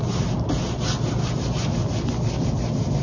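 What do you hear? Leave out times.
Gloved hands rubbing and smearing wet acrylic paint along the edge and sides of a stretched canvas: a steady rub.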